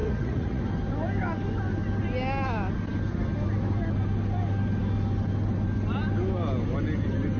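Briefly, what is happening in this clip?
Steady low drone of jet aircraft running on an airport apron, with a faint steady whine above it and snatches of people's voices over the top.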